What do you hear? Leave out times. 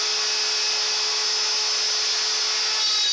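CNC router's high-speed spindle running while a quarter-inch bit cuts parts, its pitch dipping each time the bit takes load, with a higher whine joining in at times.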